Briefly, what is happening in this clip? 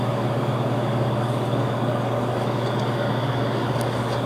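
Steady hum of an electric machine motor running.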